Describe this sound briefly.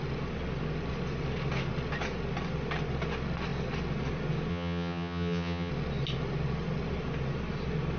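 A steady low rumbling hum runs throughout.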